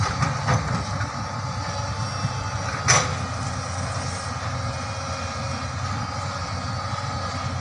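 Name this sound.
excavator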